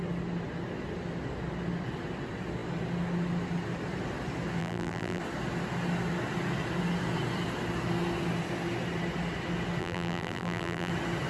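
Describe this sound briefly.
Toronto Rocket subway train approaching through the tunnel and pulling in along the platform, its rumble growing steadily louder as it nears.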